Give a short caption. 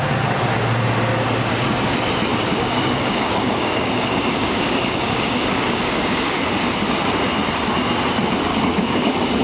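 A Korail 7400-class diesel locomotive approaches and passes, its engine a steady low drone that grows louder as it nears.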